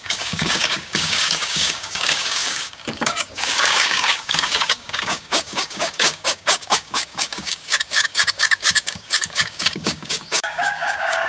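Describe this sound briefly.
Salted fish being washed by hand in a stainless steel bowl.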